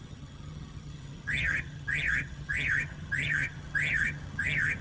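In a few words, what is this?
myna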